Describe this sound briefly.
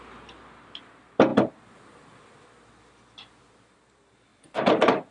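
Kitchen utensils clattering as a spatula scrapes mustard out of a small measuring cup into a stainless steel measuring jug.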